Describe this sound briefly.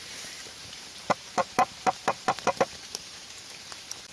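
A steel cleaver rapped quickly against a hollow wooden bowl, about eight sharp knocks in a row, tapping chopped food off the blade into the bowl. A softer, crackly patter follows.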